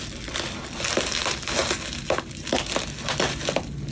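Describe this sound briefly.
Bubble wrap being cut open with a folding knife and unwrapped by hand.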